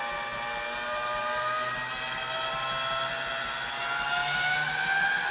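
Electric pasta machine motor whining steadily as it drives the rollers through a sheet of egg-noodle dough on the widest setting, the first pass of the dough; its pitch rises in the second half.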